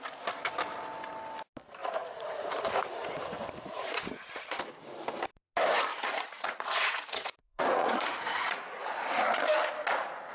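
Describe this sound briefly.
Skateboard wheels rolling on concrete, punctuated by sharp clacks of tail pops and board landings. The sound comes in several short stretches that cut off abruptly and restart.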